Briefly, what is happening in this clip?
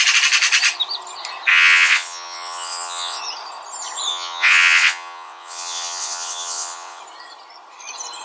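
Nature ambience: many birds chirping.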